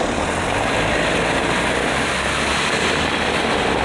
Berlin: Vermessungspunkt Friedel- / Pflügerstraße - Klangvermessung Kreuzkölln ::: 26.08.2012 ::: 02:05